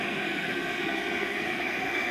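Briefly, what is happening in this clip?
70mm 12-blade electric ducted fan in an RC jet model, run on a 3S LiPo, whining steadily under throttle.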